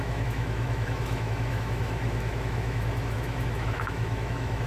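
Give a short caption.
Steady low mechanical hum of a kitchen appliance.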